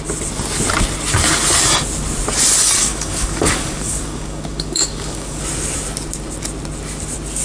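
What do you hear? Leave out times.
Scattered light clicks, taps and rustles of a screwdriver and small screws being worked into a plastic CD drive housing, with hands handling the unit.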